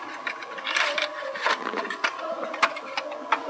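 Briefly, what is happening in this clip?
Unboxing handling noise: a cardboard box slid open and a clear plastic packaging tray pulled out and handled, giving many irregular small clicks and crackles.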